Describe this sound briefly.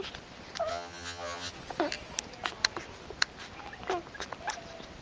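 Newborn pit bull puppies whimpering and squealing in wavering high cries.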